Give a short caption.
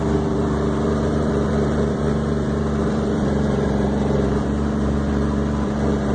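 Engine of a vehicle driving slowly across sand, heard from inside the cab as a steady drone with a few brief dips.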